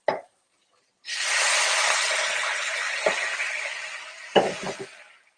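Water splashed into a hot pan of zucchini pasta sauce, setting off a loud sizzle that starts suddenly and dies down over about four seconds. A knock comes before it, and a few pan and utensil clatters come as it fades.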